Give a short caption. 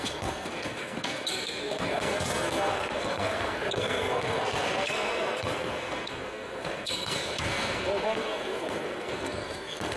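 Handballs bouncing and smacking on a wooden sports-hall floor as players dribble and run a drill.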